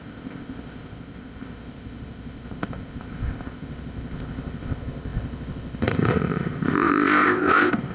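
Dirt bike engine idling low and steady, then from about five and a half seconds in revving hard with rising and falling engine notes and rattling as the bike rides over a rough, rooty trail.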